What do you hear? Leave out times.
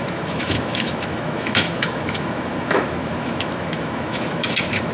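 Scattered small clicks, taps and knocks of hand work on a plastic laptop bottom case: a precision screwdriver and the hollow plastic case and its wires being handled, with a few louder knocks now and then.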